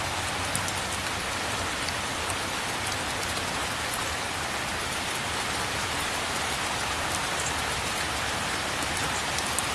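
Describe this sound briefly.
Steady rain falling, an even hiss with scattered sharp ticks of individual drops.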